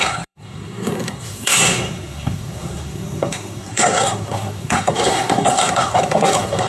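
A plastic spoon stirring and scraping in an aluminium saucepan of liquid agar mixture, with many short clicks and scrapes against the pot's sides from about halfway on. A single loud knock about one and a half seconds in.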